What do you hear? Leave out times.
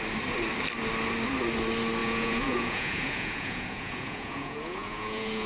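Racing jet ski engine running hard under the water-spray and hull noise, its pitch dropping and climbing again several times as the throttle is eased and reopened through the buoy turns.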